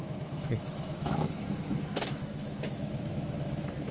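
A Harley-Davidson touring motorcycle's V-twin engine idling at a stop, with a Corvette's engine idling alongside. A few short sharp noises come through about a second in, near the middle and just after.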